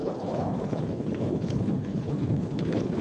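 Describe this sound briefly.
Steady wind rumble on the microphone of a camera riding along on a bicycle, with tyre noise from the gravel path underneath.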